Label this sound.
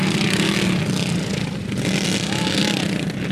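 racing engine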